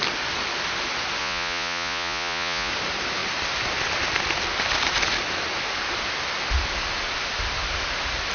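Steady rushing outdoor noise. There are a few short crackles at the start, and low thumps come in the last few seconds.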